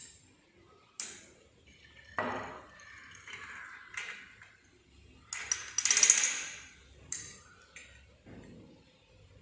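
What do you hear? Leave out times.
Glass clinking: a glass pipette and test tubes tapping against each other and the metal test-tube rack while liquid is pipetted into the tubes. Several sharp separate clinks.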